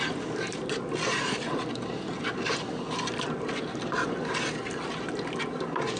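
Wooden spoon stirring a milky soup base in a stainless steel cooker pot: irregular soft swishes and sloshes, with a sharp knock a little before the end.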